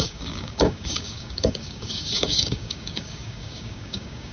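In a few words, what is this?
trading cards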